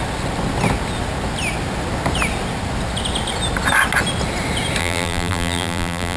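Steady low wind rumble on the microphone with several short bird chirps, and one brief, louder sharp sound about four seconds in.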